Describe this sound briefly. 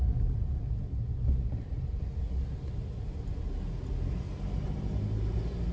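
Steady low rumble of a moving car heard from inside the cabin: road and engine noise.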